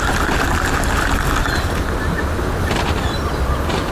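Seaside ambience: a steady low rumble of wind on the microphone over a soft wash of water noise, with a few faint light clicks in the first second and a half.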